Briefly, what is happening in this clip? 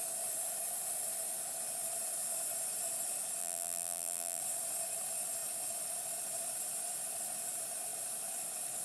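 Aerosol can of disinfectant spraying in one long continuous hiss.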